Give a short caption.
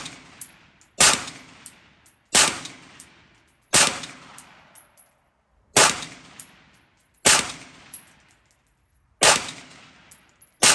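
Shots from a 20-inch-barrel 5.56 mm semi-automatic AR-15 rifle.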